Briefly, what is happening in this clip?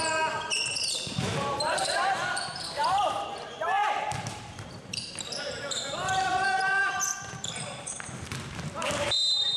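Basketball dribbled on a hardwood gym floor among the shouts of players and spectators, echoing in a large indoor hall.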